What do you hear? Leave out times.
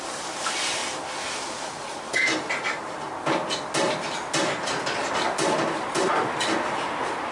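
Irregular metallic knocks and clanks, a dozen or so sharp single hits, of a clamp and tools being handled against a Classic Mini's steel rear bulkhead panel as it is clamped up.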